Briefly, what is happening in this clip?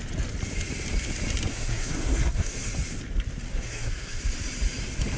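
Mountain bike descending a dirt singletrack, heard on an action camera: wind buffeting the microphone and tyres rolling over dirt and rock, with frequent knocks and rattles from the bike over rough ground.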